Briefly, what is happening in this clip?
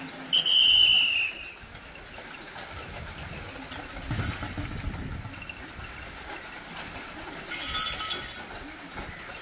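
Whistle blasts.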